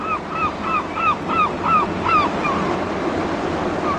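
A gull calling a quick series of about eight short arched notes, roughly three a second, then a few scattered calls, over the steady wash of rough sea.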